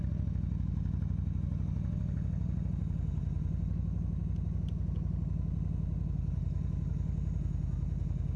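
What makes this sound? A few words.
motorcycle engine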